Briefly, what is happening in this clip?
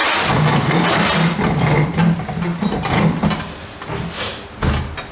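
Irregular scraping and rubbing of a pole-mounted 3D-printed light bulb changer working a bulb into a ceiling socket.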